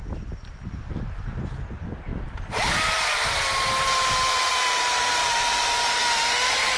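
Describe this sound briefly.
STIHL MSA 220 C battery chainsaw running at full speed with a steady electric whine.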